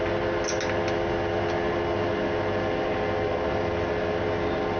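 A steady hum of several fixed tones, with two quick metallic clicks a little under a second in and a fainter one shortly after. The clicks come from a small spanner working a valve adjuster on a Moto Guzzi cylinder head.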